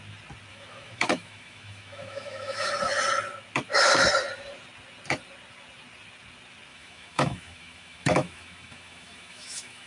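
Five sharp, isolated clicks a second or two apart, with a man's breathy exhalations around two and a half and three and a half seconds in.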